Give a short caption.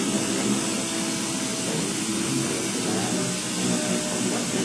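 Power drill running with a sanding disc pressed against a plastic headlight lens, damp-sanding off the oxidised surface: a steady motor hum whose pitch wavers with the load, over a scrubbing hiss.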